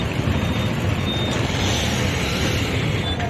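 Road traffic ambience: a steady noise of vehicles on the street, with a few faint, short, high-pitched tones.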